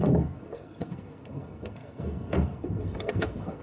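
A few short knocks and clunks as an outboard motor is lowered on its stern mount, the loudest about a quarter second in and another about two and a half seconds in, with a couple of light clicks near the end.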